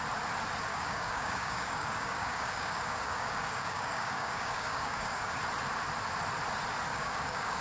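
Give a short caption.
A chorus of insects trilling: a steady high buzz with rapid pulsed trills, over an even rushing background noise.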